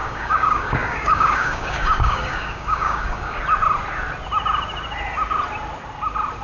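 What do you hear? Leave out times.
Wild birds calling.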